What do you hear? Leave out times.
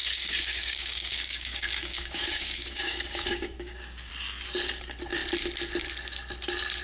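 Copper-coated steel BBs pouring from a plastic bottle into a 3D-printed plastic weight shell: a dense, continuous rattling hiss of thousands of pellets.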